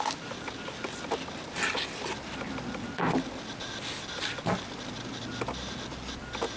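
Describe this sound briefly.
Handling noise as a bowie knife is drawn from its nylon sheath and the sheath is put down: scattered light clicks and rustles.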